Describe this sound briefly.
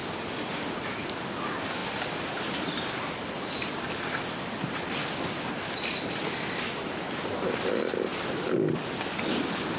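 Rainforest ambience: a steady, high-pitched insect chorus.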